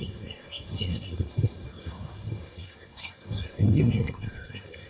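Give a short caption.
Outdoor ambience of birds chirping with many short high calls and a steady high insect whine. Low muffled bumps come and go.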